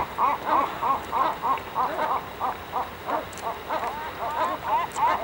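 A bird calling over and over in short rising-and-falling notes, about three a second, a little quieter in the middle.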